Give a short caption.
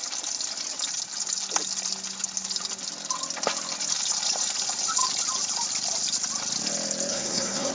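Cleaver slicing soaked dried mushrooms on a wooden chopping block: occasional sharp knocks of the blade on the wood over a steady high hiss.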